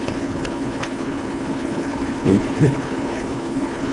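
Steady machine hum made of several low tones, with a few faint clicks in the first second.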